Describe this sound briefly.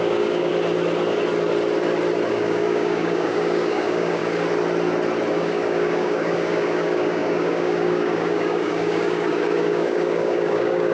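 Boat engine running steadily at constant speed, a continuous hum, with a steady rushing noise of water and air over it.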